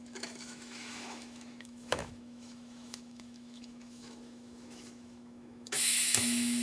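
Steady electrical hum of a TIG welder, with a stainless steel pipe being handled and set upright on the bench with one sharp knock. About five and a half seconds in, the TIG arc strikes with a sudden loud hiss and buzz as a fusion weld without filler begins, joining a V-band flange to the stainless tailpipe.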